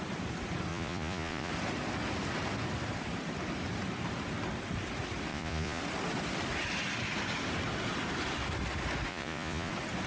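Typhoon wind and heavy rain: a steady rushing with a stronger gust that swells about six or six and a half seconds in and fades again, and wind buffeting the microphone.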